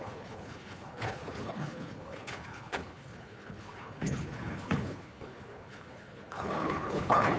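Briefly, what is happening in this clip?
Bowling alley sound: several sharp crashes of balls hitting pins, each ringing out briefly, over a steady background of voices and chatter.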